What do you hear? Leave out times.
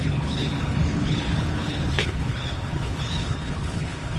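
Baby long-tailed macaque crying.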